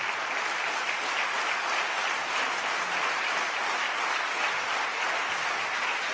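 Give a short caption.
Large audience applauding in a hall, one long, steady spell of clapping that does not let up.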